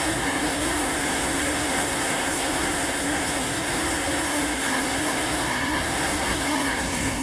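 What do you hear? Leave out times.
Hot air rework station blowing steadily, a hiss of air over a steady fan hum.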